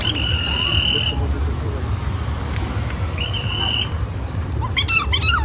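High-pitched whistle blasts: one held for about a second, a shorter one about three seconds later, then a few quick squeaky sliding notes near the end, over a low street-traffic rumble.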